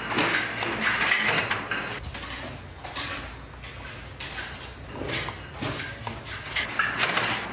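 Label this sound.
dishes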